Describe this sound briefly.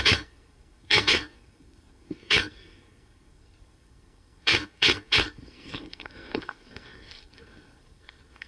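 Airsoft electric rifle firing sharp single shots.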